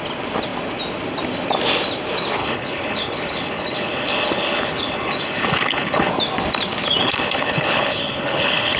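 Footsteps on a dirt and stone woodland path, with a few sharp, louder steps, the loudest about six seconds in. Behind them runs a steady series of high, quick chirps, about three a second.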